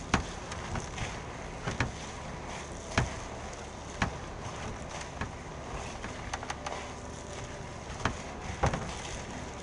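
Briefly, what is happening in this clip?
Hands kneading and squeezing a ground-meat meatloaf mixture in a stainless steel bowl.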